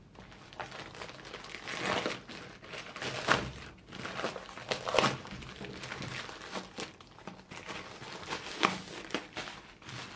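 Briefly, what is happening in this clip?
A parcel being unwrapped by hand: packing tape ripped off a cardboard mailer, with irregular crinkling and rustling of cardboard and plastic packaging.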